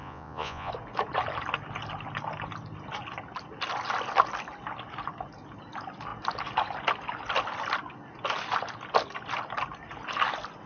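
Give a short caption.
A stand-up paddleboard paddle working through the water, with irregular splashing and trickling.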